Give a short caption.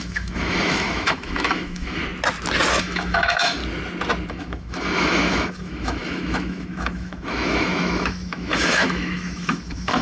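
Hand tools and hardware being handled in close work on a motorcycle frame: irregular clicks, taps and scraping of a ratchet, sockets and bolts.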